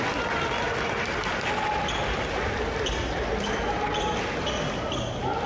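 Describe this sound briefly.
Basketball game heard from the stands: the ball bouncing on the hardwood court.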